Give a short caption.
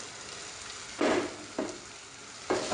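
Wooden spatula stirring ground roasted-coconut paste into sautéed tomatoes in a nonstick kadai, the mix sizzling lightly, with a run of short scraping strokes.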